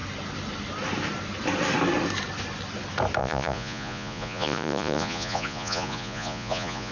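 Water splashing and trickling in a shrimp-larvae tank over a steady low hum, with a brief cluster of sharp knocks about three seconds in.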